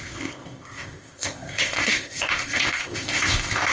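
A sheet of paper being folded and creased by hand: irregular crisp crackles and snaps, sparse at first and thicker from about one and a half seconds in, with a soft low thump about three and a half seconds in.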